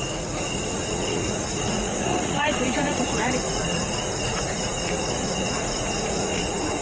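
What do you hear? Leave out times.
A night-time chorus of insects, crickets among them, trilling steadily at several high pitches.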